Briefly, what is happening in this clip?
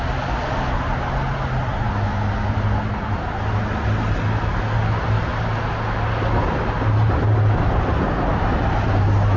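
Steady road traffic noise from cars on the overpass road and the multi-lane highway below, a low rumble.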